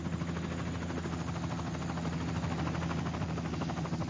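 Helicopter in flight: the main rotor makes a rapid, even chop over a steady engine drone, with a thin high whine above it.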